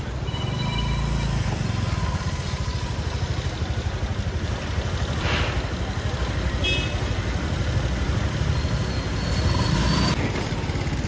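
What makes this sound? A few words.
traffic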